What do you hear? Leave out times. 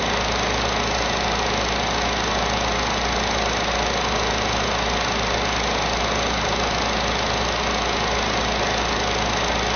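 16mm film projector running: a steady mechanical whirr and light clatter with hiss.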